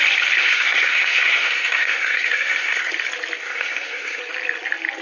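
Water poured from a cup into a hot, oiled kadhai of stuffed tomatoes, setting off a hissing sizzle that slowly dies down.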